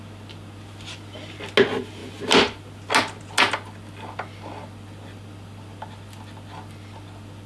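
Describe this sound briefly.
Sharp clicks and knocks from handling an Ethernet cable tester and the bare wires of a test cable.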